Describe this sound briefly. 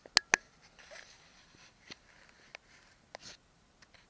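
Handling noise: brief rustling and a few sharp plastic clicks and taps.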